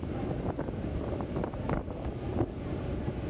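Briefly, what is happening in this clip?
Prague Metro train running through a tunnel: a loud, steady low rumble of wheels on rails, with scattered clicks and rattles throughout.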